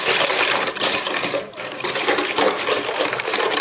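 Milk poured from a jug into a stainless steel bowl of beaten eggs and sugar, splashing as a whisk stirs it in.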